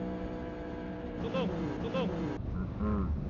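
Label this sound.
motorcycle engine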